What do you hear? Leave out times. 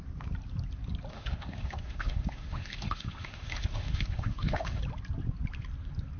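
Shallow running water splashing and trickling as a gloved hand stirs and lifts stones and gravel on a creek bed, with knocks of stone on stone.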